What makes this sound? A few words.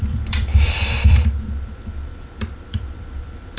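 computer clicks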